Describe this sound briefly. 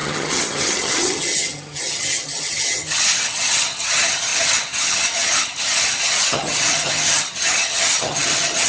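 Horizontal band sawmill running, its blade cutting through a large red incense wood log.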